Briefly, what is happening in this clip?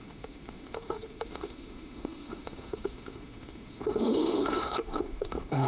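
Bacon rashers beginning to sizzle in a frying pan on a camping gas stove, with a faint hiss and scattered small pops of spitting fat.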